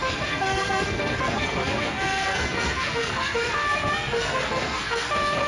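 Basuri telolet bus horn playing a quick multi-note tune of short tones at several pitches, over a steady wash of traffic noise.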